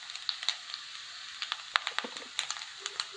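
Food sizzling gently in oil over a low flame: a steady faint hiss with irregular light crackles, from rice dumpling pieces and a tempering cooking in a clay pot.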